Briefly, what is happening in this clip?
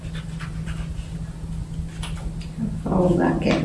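Scissors snipping and paper rustling as a painted paper sheet is cut by hand, in short scattered snips and crinkles.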